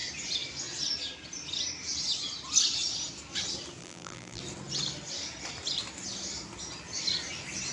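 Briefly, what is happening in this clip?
Many small birds chirping at once: a dense chatter of quick, high, overlapping calls.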